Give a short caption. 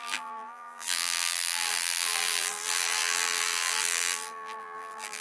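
Metal tool work on a truck's rusty sheet-metal bed floor: quick taps, knocks and scraping.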